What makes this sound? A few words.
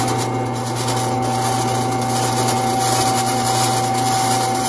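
drill press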